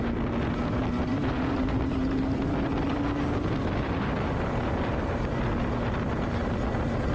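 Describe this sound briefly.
On-board sound of a racing kart's two-stroke engine at full racing revs, its pitch dropping and climbing again through the corners, with wind noise on the microphone.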